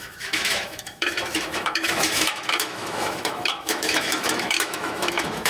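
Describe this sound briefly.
Hand tools working at a tractor battery: a spanner clinking and scraping on metal, many short clicks and knocks over a steady noisy background.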